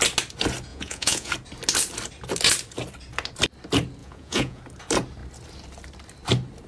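Slime being squeezed and poked by hand: a quick run of wet, crackly squelches, then single squelches spaced out, roughly one every half second to a second.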